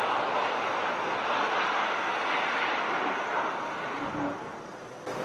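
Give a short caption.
A LOT Boeing 767 jet airliner sliding down the runway on its belly in a gear-up emergency landing, its engines running: a loud, steady rushing noise.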